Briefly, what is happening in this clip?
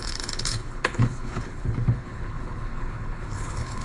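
Hand carving knife whittling a basswood block: irregular scraping, slicing cuts with small clicks and ticks as wood chips come away.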